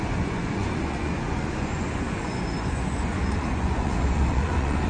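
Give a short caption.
Steady road traffic noise from cars and trucks.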